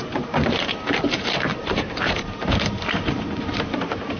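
Irregular light knocks and scrapes of wood as a wooden barn cupola is shoved and tipped along boards laid on the roof sheathing.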